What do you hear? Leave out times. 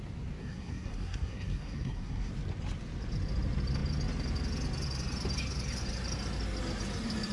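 Car engine and road noise heard from inside the moving car's cabin: a steady low rumble, with the engine note rising and falling a few times.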